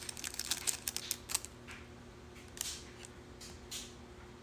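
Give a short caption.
Clear plastic wrap being peeled and crinkled off small nail-gel jars by hand.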